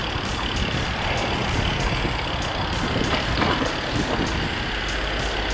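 Bicycle rolling over a brick-paved pavement among street traffic: a steady rumble of tyres and passing vehicles, with a sharper knock about three and a half seconds in.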